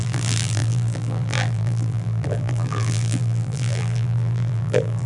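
Soft, wet squishing and light clicks of cooked rice being mixed by hand on a steel plate, over a steady low electrical-sounding hum.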